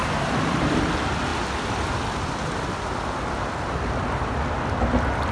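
Steady rush of creek water running high with spring flow.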